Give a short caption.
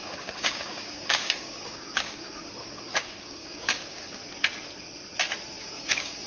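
Chickens calling in short falling chirps and pips over a steady high-pitched drone.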